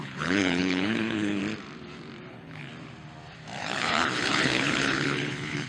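Motocross bike engines racing, revving up and down in pitch, then a louder swell of engine noise about three and a half seconds in that drops away near the end.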